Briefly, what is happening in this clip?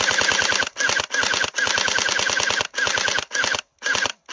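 Electric gel blaster firing on full auto.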